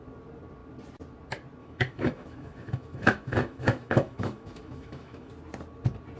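Sharp plastic clicks and knocks as the black blade base of a personal blender is set on the jar and screwed tight, most of them two to four and a half seconds in.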